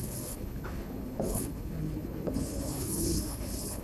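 A pen drawing a curve on a board: several scratchy, hissing strokes, the longest lasting over a second, with a sharp tap about one and a half seconds in and a lighter one near the middle.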